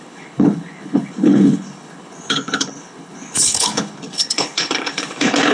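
A glass beer bottle set down on a wooden workbench and opened with a metal bottle opener: glassy knocks and clinks, a short hiss a little past halfway as the cap comes off, then a few quick metallic clinks.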